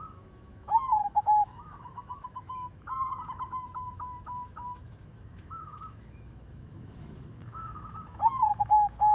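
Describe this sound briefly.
Zebra dove (perkutut) cooing: five phrases, each opening with a gliding note and ending in a quick run of four or five short staccato coos, with fainter single coos between the phrases.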